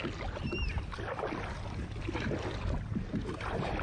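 Kayak paddle strokes: the blades dipping and splashing in sea water, with water sloshing along the hull. A brief high squeak or chirp sounds about a second in.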